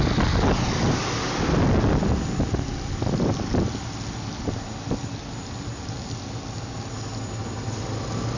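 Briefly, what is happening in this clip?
A vehicle driving through floodwater.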